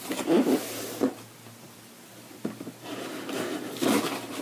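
Cardboard shipping box being cut and opened by hand: scraping and rustling of cardboard and packing tape, a sharp click about a second in, a short lull, then louder rustling near the end.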